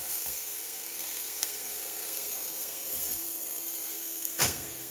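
Peppers and mushrooms sizzling faintly in a frying pan, a steady hiss. A light click about one and a half seconds in, and near the end a single louder knock.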